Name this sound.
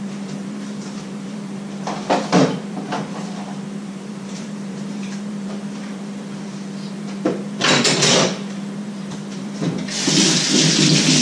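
water tap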